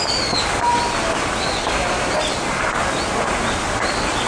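Footsteps going up stone steps, light sharp taps every half second to a second, over outdoor ambience. A bird calls near the start with a short falling whistle.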